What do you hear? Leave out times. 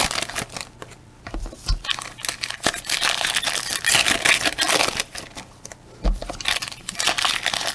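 Foil trading-card pack wrappers being torn open and crinkled.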